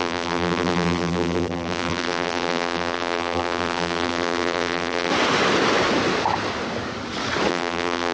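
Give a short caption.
Small sea waves breaking and washing up the sand at the water's edge.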